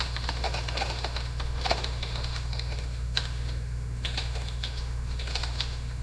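Typing on a computer keyboard: irregular runs of quick key clicks with short pauses between them, over a steady low hum.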